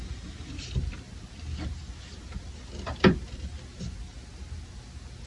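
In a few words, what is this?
thread winding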